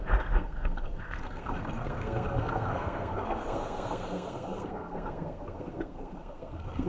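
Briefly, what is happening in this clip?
Underwater sound of a scuba dive under lake ice: a steady rushing, gurgling water noise.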